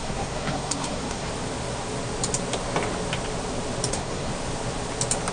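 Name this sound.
computer mouse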